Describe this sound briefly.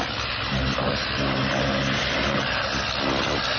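A pressure washer's engine running steadily while the high-pressure water jet hisses against concrete steps and a curb.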